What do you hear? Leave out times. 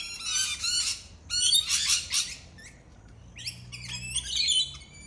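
A flock of rainbow lorikeets giving harsh, screeching calls in short bursts, one after another.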